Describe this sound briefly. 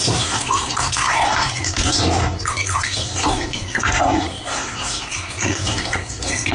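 Asian small-clawed otter splashing and paddling in shallow bathwater. The water sloshes against the tub walls with frequent, irregular sharp splashes.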